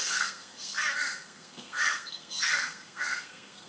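A bird cawing outside, a series of about five harsh caws under a second apart.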